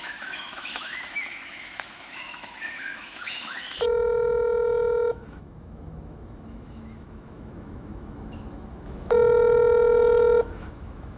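Telephone ringback tone on the calling end of a phone line: two rings, each a little over a second long, about five seconds apart, the first about three and a half seconds in.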